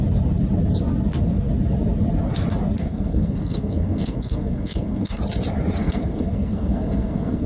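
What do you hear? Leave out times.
Small sharp clicks and ticks, scattered irregularly, from hands handling and threading together the parts of a smartphone grip: a wooden handle, its metal screw and a black mount arm.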